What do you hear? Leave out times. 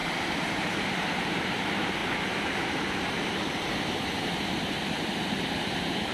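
Steady, unbroken rush of water from a small waterfall and cascade churning into white water.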